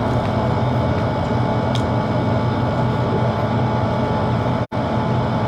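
Steady room hum and hiss with no speech, with a faint tick about one and a half seconds in and a momentary dropout of all sound about four and a half seconds in.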